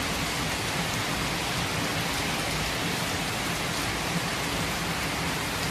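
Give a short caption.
Steady rain falling: an even, soft hiss that does not change.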